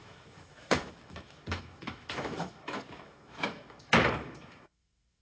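A run of sharp knocks and thumps on wood, then a loud door slam about four seconds in, after which all sound stops dead.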